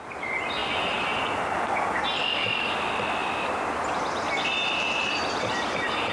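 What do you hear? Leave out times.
Pileated woodpecker chipping at its nest cavity.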